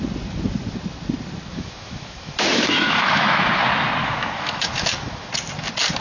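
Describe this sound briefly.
Three shots from a Gewehr 98 bolt-action rifle in 8x57mm Mauser.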